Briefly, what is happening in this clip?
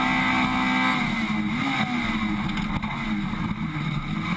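Honda Civic's engine at high revs under hard driving, heard from inside the car. The pitch climbs steadily and drops sharply at each gear change, several times over.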